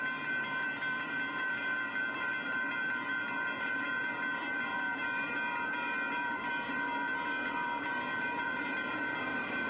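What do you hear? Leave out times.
Railroad crossing warning bells ringing in a steady, rapid rhythm.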